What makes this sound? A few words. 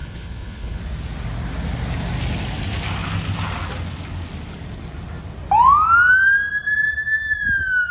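siren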